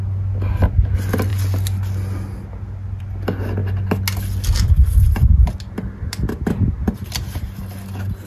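Small clicks, taps and rustles of hands handling a metal speed square while an adhesive anti-slip strip is peeled and pressed along its edge. The loudest knocks come about five seconds in, and a steady low hum sits underneath at first.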